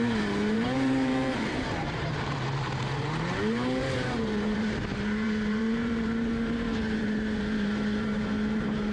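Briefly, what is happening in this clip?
Snowmobile engine running hard along a trail.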